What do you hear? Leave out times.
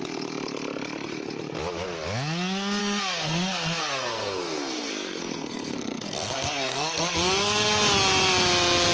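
Stihl MS 382 two-stroke chainsaw cutting into a felled teak log. It revs up and down a few times.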